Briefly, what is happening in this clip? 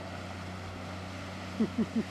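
Small aluminium tugboat's 50 HP Honda outboard running under power through a tight turn.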